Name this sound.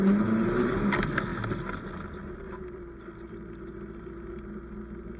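car engine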